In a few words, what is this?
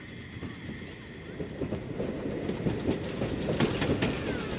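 steam train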